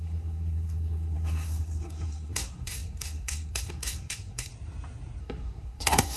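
A quick run of about ten light clicks, roughly four or five a second, from small tools being handled at a workbench. A short clatter near the end as the soldering iron is set back in its stand. A low hum underneath throughout.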